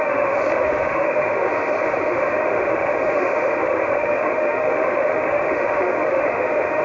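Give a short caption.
Icom IC-756 Pro III receiver hiss on 6 m in USB, with no signal on frequency, shaped by its DSP IF filter.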